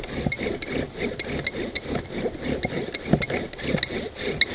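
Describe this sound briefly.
Bow drill at work.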